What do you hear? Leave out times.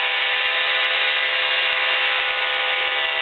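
Weight-shift trike's engine and propeller running steadily at low power while the trike holds a low approach just above the runway, heard thin and tinny through the cockpit intercom.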